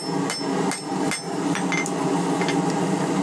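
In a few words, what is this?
hammer on anvil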